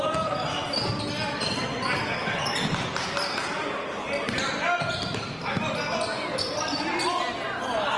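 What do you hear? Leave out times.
Live high-school basketball game in a reverberant gym: crowd and players' voices chatter throughout, with a basketball bouncing on the hardwood floor and short high sneaker squeaks scattered across the play.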